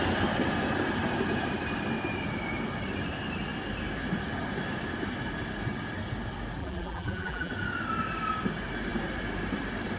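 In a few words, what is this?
passenger train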